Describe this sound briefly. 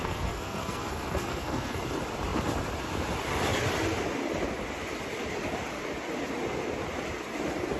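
Running noise of a train heard from inside a third-class coach.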